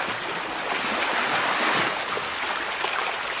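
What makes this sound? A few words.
waves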